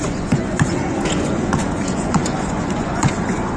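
Basketball bouncing on a hard outdoor court, a string of irregularly spaced sharp thuds as it is dribbled up the court.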